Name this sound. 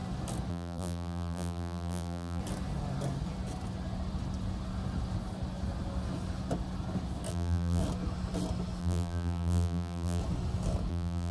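screw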